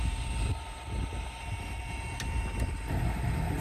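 Low, steady rumble from an outdoor recording of line work played back over a video call, with a single sharp click a little past the middle.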